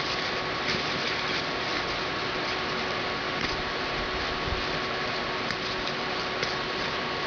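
Paper towel rustling and rubbing as a plastic paintball hopper part is wiped out, over a steady room hiss, with a few light clicks, the sharpest about three and a half and five and a half seconds in.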